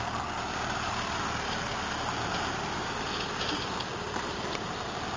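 Farm tractor engine running steadily as it pulls a hay-ride wagon past.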